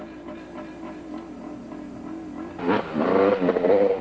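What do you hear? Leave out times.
Yamaha YZ250 two-stroke dirt bike engine revving under load as it climbs a dirt hill.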